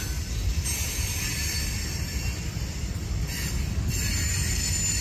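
Freight train's tank cars rolling slowly past: a steady low rumble of steel wheels on rail, with a high hiss on top.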